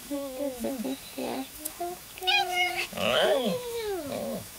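Domestic cat meowing several times while being stroked: short calls that rise and fall in pitch, the loudest about two and a half seconds in, then drawn-out falling meows and a short rising-falling call near the end.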